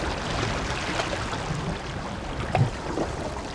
Keelung, Taiwan - Waves
Waves, Sony PCM D50